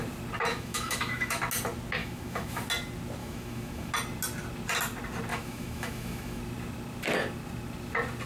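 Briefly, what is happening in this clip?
Light, irregular metallic clicks and taps of a wrench working the treadle bolts on a Collins 5550 heavy-duty hydraulic chair pump, as the bolts are loosened.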